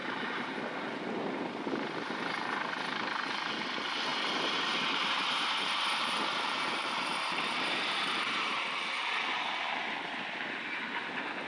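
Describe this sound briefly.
Helicopter in flight.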